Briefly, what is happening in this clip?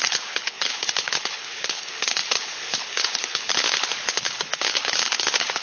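Nico 'I Love Unicorns' fountain firework battery burning.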